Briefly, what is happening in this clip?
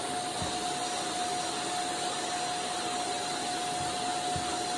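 Shark Stratos vacuum cleaner running steadily in lift-away mode as its attachment is worked over carpeted stair treads.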